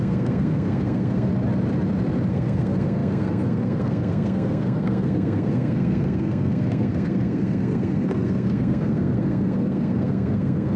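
Cabin noise of a McDonnell Douglas MD-88 in its climb after takeoff, heard from a rear window seat near its tail-mounted Pratt & Whitney JT8D engines. It is a loud, steady drone with a constant low hum under the rush of air.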